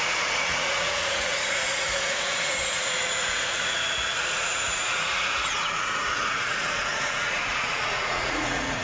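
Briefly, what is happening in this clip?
Makita track saw running and cutting through plywood along its guide rail, with a dust extractor running on the saw's hose, a steady loud machine noise.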